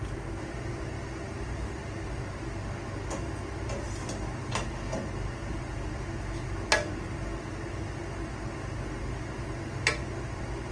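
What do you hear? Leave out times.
Serving spoon knocking and scraping against the side of a large stainless steel cooking pot as rice and chicken are layered in.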